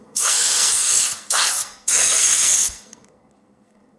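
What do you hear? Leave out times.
Compressed-air blow gun blowing out the ring grooves of an ultrasonically cleaned piston.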